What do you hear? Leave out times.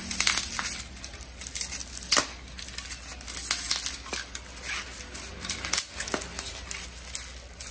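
Plastic bubble wrap and a plastic shipping bag crinkling and crackling in irregular bursts as hands unwrap a spray can.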